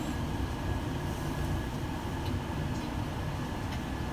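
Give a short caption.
Tama Monorail train running at speed, heard from inside the car: the steady low rumble of its rubber-tyred running gear on the guideway beam.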